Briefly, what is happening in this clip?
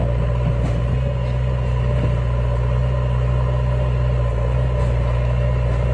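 JCB 3DX backhoe loader's diesel engine running steadily.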